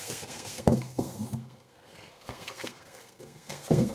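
Polystyrene foam packing insert being pulled up and out of a cardboard box, scraping against the box sides, with a knock about a second in and another louder knock near the end as it is set down.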